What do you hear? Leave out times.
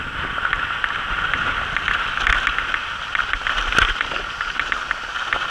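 Mountain bike running fast down a loose gravel trail: a steady hiss of tyres on gravel with frequent sharp knocks and rattles from the bike over bumps.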